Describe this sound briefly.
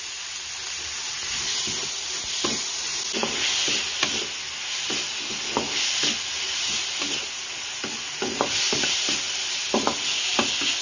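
Sliced beef with garlic and onion sizzling in hot oil in a metal wok, stirred with a wooden spatula that scrapes and clicks against the pan over a steady hiss.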